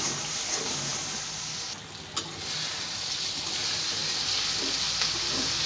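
Onion and spice paste sizzling in hot oil in an iron karahi while a metal spatula stirs and scrapes it: the masala being fried down before the meat goes in. The sizzle drops briefly with a single click about two seconds in.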